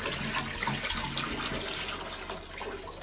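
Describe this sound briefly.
Bilge water running through a hose into a plastic jerry can and filling it, a steady rush of liquid with a low hum underneath.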